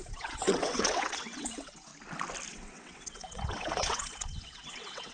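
Kayak paddle strokes through calm water: a swish and splash of water with each of several strokes, about one every second and a half.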